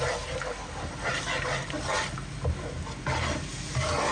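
Spatula stirring and scraping through a sizzling dark sauce with garlic cloves in a nonstick wok, in several separate strokes.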